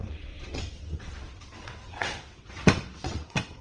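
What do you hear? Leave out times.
Handling noise: irregular taps, knocks and rustles as things are picked up and moved.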